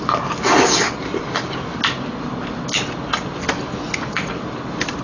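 Close-miked eating sounds: about ten sharp, irregular clicks and smacks from metal chopsticks on a plastic container and from chewing, with a short noisy sound about a second in.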